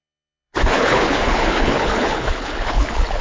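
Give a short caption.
Sea surf.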